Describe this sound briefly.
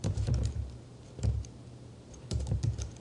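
Computer keyboard being typed on in several short bursts of keystrokes.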